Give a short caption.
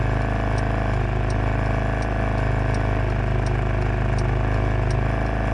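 Scooter engine idling steadily while stopped.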